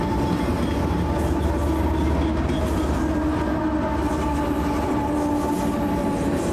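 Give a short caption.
BNSF freight train's diesel locomotives sounding a multi-note air horn in the long, long, short, long pattern, the standard signal for a grade crossing, over the low rumble of the engines. After the last blast the locomotives and freight cars roll past close by, wheels clacking steadily on the rails.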